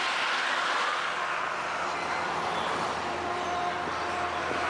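Scania R 420 truck's diesel engine running steadily at highway speed, heard from the cab with loud wind and tyre noise and a faint steady hum.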